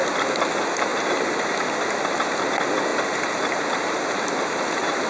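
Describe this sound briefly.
Underwater reef ambience heard through a camera's housing: a steady hiss dotted with scattered sharp clicks and crackles, with a couple of brief swells of noise.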